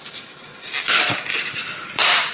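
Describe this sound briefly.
A pleated cabin air filter being turned and pushed into its plastic holder frame: about four short scrapes and clicks.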